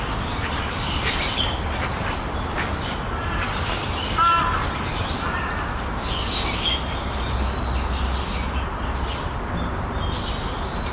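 A crow caws once about four seconds in, the loudest sound, over quiet outdoor ambience with faint small-bird chirps.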